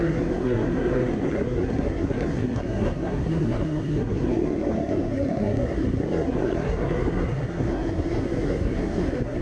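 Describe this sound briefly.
Kawasaki Ninja 400's parallel-twin engine running under way at cruising speed, its pitch shifting a few times with throttle and gear changes and dipping.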